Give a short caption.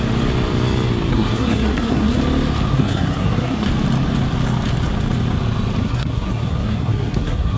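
Husqvarna 300 two-stroke dirt bike engine revving up and down over and over while riding single track.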